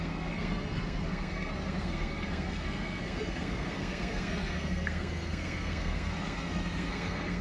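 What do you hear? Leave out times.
Heavy diesel dump truck engines running at low revs as a loaded eight-wheel tipper truck creeps across the dirt, the engine note shifting a little as it moves.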